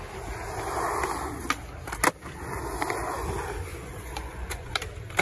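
Skateboard wheels rolling over a concrete bowl, with several sharp clacks of the board striking the concrete, the loudest about two seconds in.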